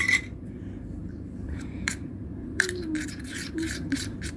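Metal spoon stirring and scraping thick pink glue-and-paint slime mixture in a steel tumbler: one short scrape at the start, a single click about two seconds in, then a quick run of scrapes and wet clicks in the second half.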